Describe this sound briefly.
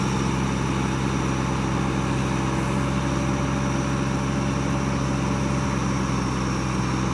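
Heavy diesel engine of earthmoving machinery running under changing load.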